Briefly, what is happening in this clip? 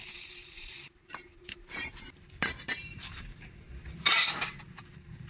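Steel square tubing and a thin metal sheet clinking, knocking and scraping on a concrete floor as they are handled and set in place.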